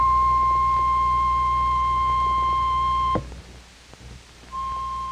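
Piano accordion holding a single high note, a steady, nearly pure tone that stops abruptly about three and a half seconds in and returns more quietly about a second later.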